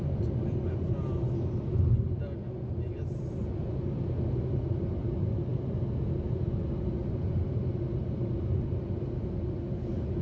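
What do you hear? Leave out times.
Steady road and engine rumble inside a car's cabin at highway speed.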